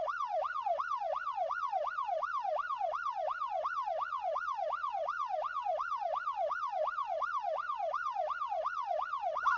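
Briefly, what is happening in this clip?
Police car siren wailing in a fast, even rise-and-fall yelp.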